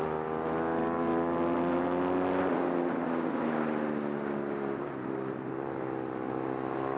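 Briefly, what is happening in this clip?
Motorcycle engine heard onboard at speed, its pitch rising and falling as the rider accelerates and backs off through the corners, with a few quick dips in revs. A rush of wind noise runs under it.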